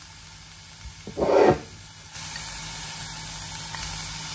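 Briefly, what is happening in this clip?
Diced onion and ground beef sizzling in an oiled frying pan, with chopsticks clicking and scraping against the pan as the food is stirred.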